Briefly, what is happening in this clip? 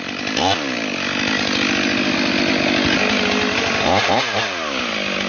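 Gas chainsaw cutting into the trunk of a large standing tree at full throttle, the engine pitch wavering up and down as the chain loads in the wood.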